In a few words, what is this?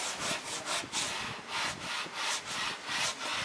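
hand sanding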